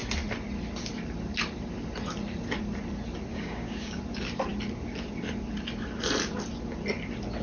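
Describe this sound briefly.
A person biting and chewing a soft submarine sandwich, with scattered soft mouth clicks and a couple of sharper clicks.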